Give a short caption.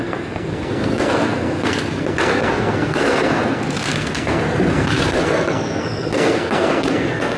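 Many fireworks going off at once across the town: a continuous rumble and crackle of bursts with frequent sharper bangs.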